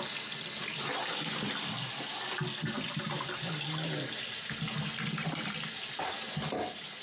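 Water running from a faucet into a kitchen sink, steady, with a few short knocks.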